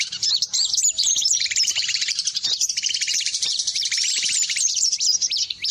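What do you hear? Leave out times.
Bird-lure (pikat) recording of many small songbirds chirping and trilling loudly without pause, a dense mixed chorus meant to draw in wild birds.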